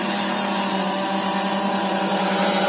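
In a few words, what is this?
drone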